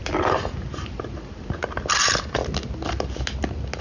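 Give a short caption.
Glossy slime being handled by hand.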